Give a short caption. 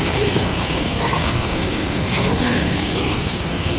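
Steady, high-pitched insect chorus, an even shrill buzz that does not change.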